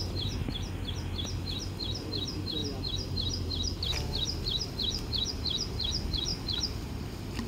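A bird repeating a high two-note chirp, each note dropping in pitch, about three times a second for most of the time before stopping near the end, over a steady low background rumble. A brief sharp sound comes about halfway through.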